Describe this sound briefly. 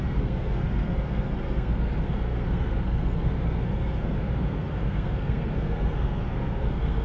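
A loud, steady low rumble with no break, heaviest in the deep bass.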